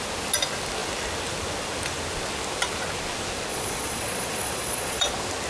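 A metal spoon clinks sharply against a cast-iron skillet a few times while barracuda steaks with onions and peppers simmer in it. There are two loud clinks, about half a second in and near the end, and a fainter one in between, all over a steady faint hiss.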